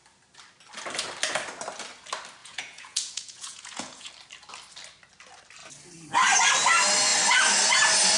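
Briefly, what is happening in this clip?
An upright vacuum cleaner running with a steady high whine while a puppy yaps at it over and over; the vacuum cuts off suddenly.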